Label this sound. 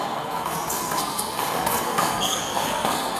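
handball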